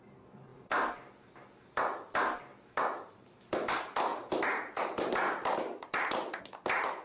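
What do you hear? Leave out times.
A slow clap from a small group.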